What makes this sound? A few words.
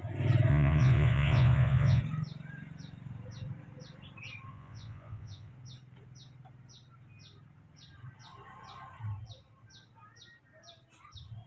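bird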